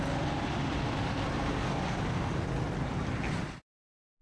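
Wind buffeting the microphone as a loud, rough low rumble over street traffic noise. The sound cuts out completely for about half a second near the end.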